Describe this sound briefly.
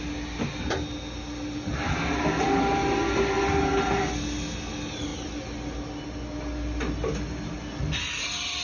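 1995 Haas VF-0 CNC vertical mill running under power.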